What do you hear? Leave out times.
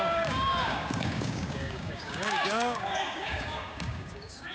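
Basketball game sounds in a gym: voices calling out several times from the sideline, with the ball bouncing on the hardwood floor.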